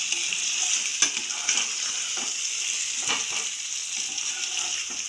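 Chicken koftas and thick masala sizzling in a pan while a spatula stirs them. There is a steady frying hiss, and the spatula now and then scrapes or knocks against the pan.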